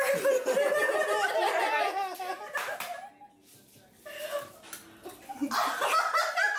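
Several young women laughing and giggling, in two stretches with a quieter lull between them.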